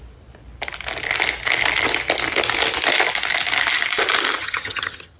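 Metal straw stirring a drink in a glass mason jar: a dense, rapid rattling and clinking that starts about a second in, runs for about four seconds, then stops.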